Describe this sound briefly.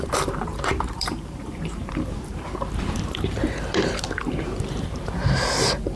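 Close-up eating sounds of two people eating chicken curry and dhido with their hands.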